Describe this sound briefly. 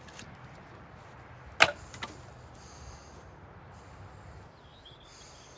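High-lift farm jack clacking as its splitter wedge is forced into a round of wet red oak.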